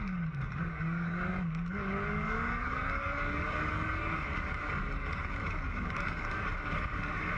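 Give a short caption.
A small open-wheel dirt-track race car's engine heard close from a camera mounted on the car.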